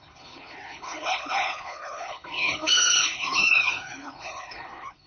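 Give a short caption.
Rosecomb bantam chickens.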